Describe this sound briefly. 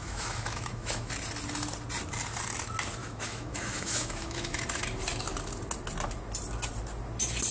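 Scissors snipping through coloured card paper (canson), in short, irregular cuts with the paper rustling as the sheet is turned. A faint steady low hum sits underneath.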